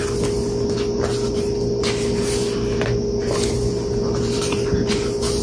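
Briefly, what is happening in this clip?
Pages of a thick photo book being turned one after another, each a soft paper swish, over a faint steady hum.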